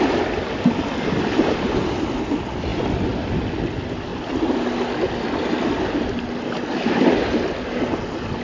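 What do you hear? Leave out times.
Small waves lapping and washing over a pebble shoreline, rising and falling in uneven swells.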